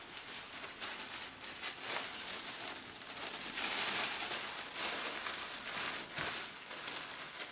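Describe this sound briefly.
Tissue paper crinkling and rustling in irregular bursts as hands crease it into folds and press it flat onto glued paper.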